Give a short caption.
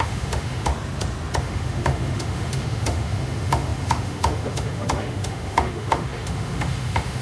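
Meat cleaver chopping roast pork.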